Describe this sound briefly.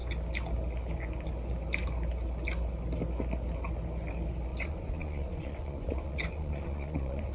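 Close-up eating sounds of a waffle sandwich filled with egg, turkey ham, cheese and cream cheese being chewed: faint, with small irregular mouth clicks, over a steady low hum.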